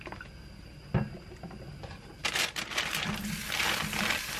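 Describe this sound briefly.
Sharp clicks and taps of a knife and kitchen scissors cutting cubed radish kimchi (kkakdugi) on a paper-covered wooden cutting board.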